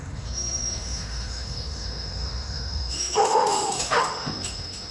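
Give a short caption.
Birds chirping.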